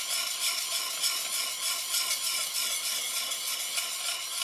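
Steel plane iron honed on a 400-grit diamond sharpening plate: a steady, hissy scraping of quick back-and-forth strokes. Pressure is held on one side of the bevel to put a slight camber on the edge.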